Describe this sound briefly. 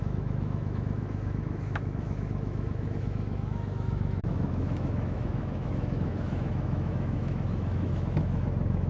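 Houseboat engine droning steadily as the boat moves, with water rushing past the hull and wind buffeting the microphone.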